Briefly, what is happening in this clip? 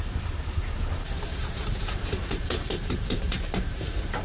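Round metal hand sieve shaken over a bowl of flour.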